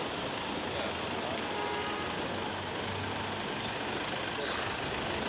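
Steady street noise from a large motor vehicle's engine running, with a low hum underneath.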